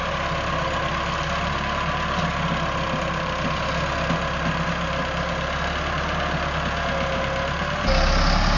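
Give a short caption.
Massey Ferguson 385 tractor's diesel engine running steadily under heavy load while hauling an overloaded sugarcane trolley, its pitch wavering slightly.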